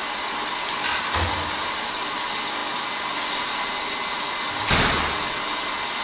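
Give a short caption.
A steady rushing noise, like a small blower or fan.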